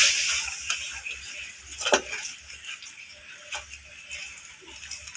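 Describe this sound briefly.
Belgian Malinois puppies lapping and slurping soupy food from a stainless steel bowl: soft, irregular wet clicks and smacks.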